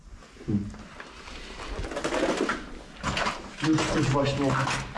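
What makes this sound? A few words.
footsteps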